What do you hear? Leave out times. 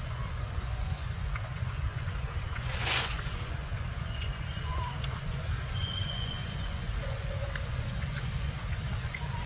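Forest ambience.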